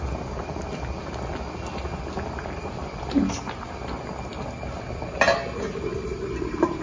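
Thick curry simmering and bubbling in a pan. A metal lid clanks onto the pan about five seconds in, ringing briefly with a falling pitch, and clanks twice more near the end as it settles.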